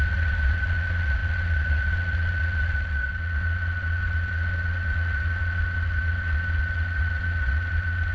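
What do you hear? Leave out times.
Turbine helicopter in flight, heard close up from outside the fuselage: a loud, deep, steady rotor drone under a steady high turbine whine.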